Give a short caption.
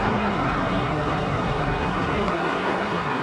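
Inside the passenger cabin of a KiHa 200 series diesel railcar under way: steady diesel engine drone with wheel and rail noise.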